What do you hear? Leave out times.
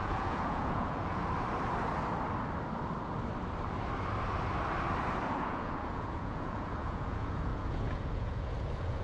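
Road traffic noise heard from a moving bicycle: steady wind and road rumble at the camera microphone.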